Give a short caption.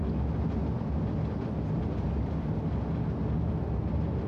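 Steady drone of a bus on the move, heard from inside the passenger cabin: engine hum and road noise, with no breaks.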